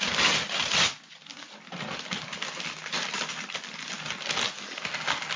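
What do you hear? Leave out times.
Wrapping paper being torn and crinkled as a present is unwrapped, in repeated rips and rustles with short pauses between them, and a few sharp knocks as the boxed toy is handled.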